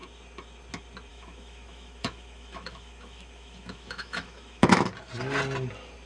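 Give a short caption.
Light scattered clicks and ticks of small cutters or pliers working capacitor leads on a circuit board.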